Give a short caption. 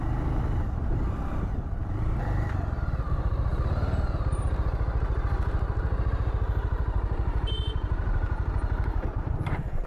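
Motorcycle engine running as the bike rides along a rough dirt road and slows down.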